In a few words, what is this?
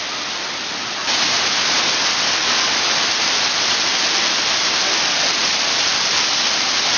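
waterfall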